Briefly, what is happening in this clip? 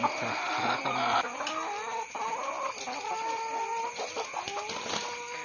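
Caged brown laying hens clucking and giving drawn-out, sliding calls again and again while a hen is taken hold of in its cage.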